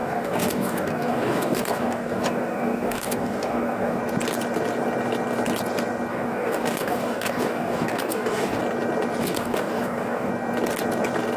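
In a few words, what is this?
trading cards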